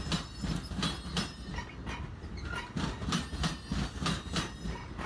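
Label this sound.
passenger train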